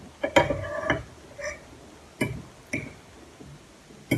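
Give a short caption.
A metal spoon clinking and scraping on a ceramic plate as boiled corn kernels are scooped up, mixed with close chewing sounds.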